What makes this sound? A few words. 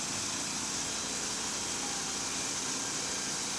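bandsaw mill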